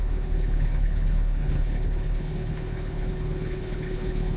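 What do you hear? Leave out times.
Vauxhall Corsa SRi's petrol engine running at low revs as the car reverses slowly into a garage, its note shifting slightly up and down.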